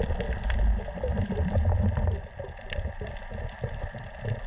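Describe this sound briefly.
Muffled underwater water noise heard through a submerged camera housing: uneven low rumbling and gurgling of water moving around the camera, swelling and easing irregularly.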